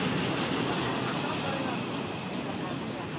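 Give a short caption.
A train running along the tracks, its wheels clattering rhythmically over the rail joints.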